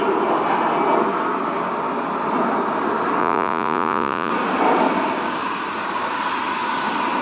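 Airbus A320 jet engines running at low taxi power as the airliner rolls along a taxiway: a steady jet hum that swells briefly about four and a half seconds in and eases slightly near the end.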